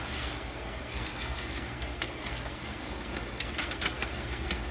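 Wire whisk stirring thick sausage gravy in a stainless steel pan, its wires clicking and scraping lightly against the pan, more often in the second half, over a steady low hum.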